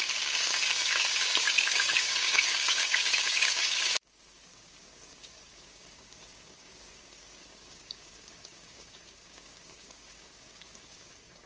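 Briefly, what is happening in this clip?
Chicken pieces sizzling loudly as they brown in hot oil in a pot.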